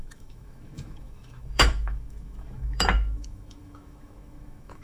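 Glass mug of iced soda clinking twice, about a second apart, each with a short ring, as it is picked up and handled on a glass tabletop.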